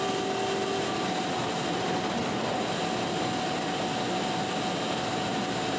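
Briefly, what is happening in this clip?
Berlin S-Bahn electric trains' traction motors whining up in pitch as trains accelerate away from the platform.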